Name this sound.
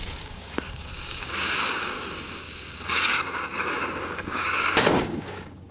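firecracker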